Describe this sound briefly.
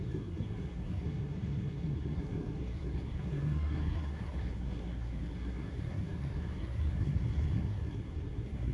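Steady low road and engine rumble heard from inside a moving vehicle's cabin.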